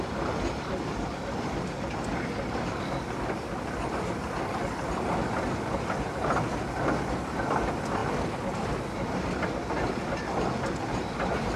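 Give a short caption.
Steam traction engine running as it travels, with a steady mechanical clatter from its engine, gearing and steel lugged wheels.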